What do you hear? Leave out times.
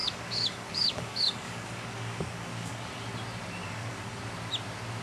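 Young chicks peeping.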